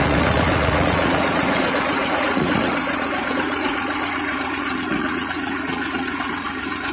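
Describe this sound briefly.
Massey Ferguson 135 tractor engine running steadily while driving.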